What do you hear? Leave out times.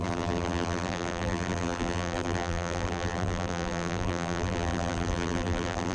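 Steady low drone of running HVAC machinery, with fixed humming tones over a deep rumble. A few faint clicks sound over it.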